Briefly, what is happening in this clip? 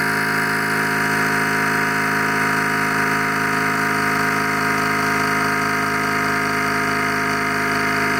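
Parkside 20V cordless compressor/tyre inflator running steadily, pumping a tyre up toward its preset 2.5 bar.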